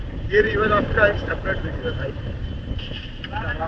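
Mostly speech: people talking in short bursts over a steady low rumble of wind on the microphone.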